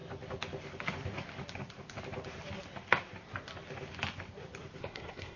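Silicone spatula stirring thick, melted white chocolate ganache in a plastic bowl: soft scrapes and light taps against the bowl's side, with one sharper knock about three seconds in. A faint steady hum sits underneath.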